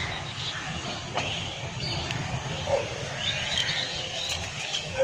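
Outdoor background with small birds chirping now and then, in short high calls. A few faint short knocks are heard.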